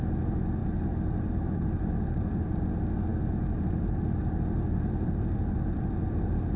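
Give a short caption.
Car engine idling steadily, heard from inside the cabin.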